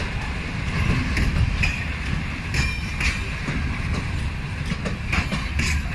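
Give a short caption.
BDZ class 55 diesel locomotive running as it passes close by, pulling a train of hopper wagons. The wheels click over the rail joints, with intermittent high squealing from the wheels.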